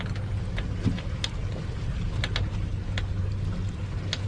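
Suzuki outboard motor idling with the boat moving slowly: a steady low hum. Irregular short sharp knocks or splashes sound every half second or so over it.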